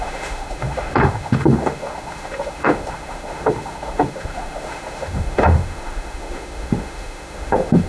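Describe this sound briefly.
Round wooden poles knocking against a wooden bed frame as they are handled and laid across it as supports: about a dozen irregular wooden knocks and clacks with quiet gaps between them.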